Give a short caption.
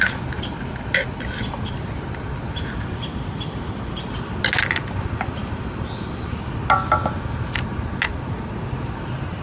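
Scattered sharp clicks and knocks of camp cooking gear being handled: a wooden spoon against a steel canteen cup, a plastic container lid being taken off, vegetables going into the cup and a can being picked up, over a steady low background.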